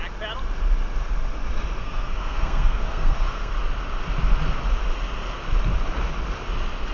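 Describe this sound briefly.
Rushing river water with wind buffeting a helmet-mounted action-camera microphone, a steady rumble with a few low thumps.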